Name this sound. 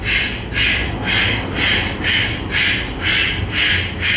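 model train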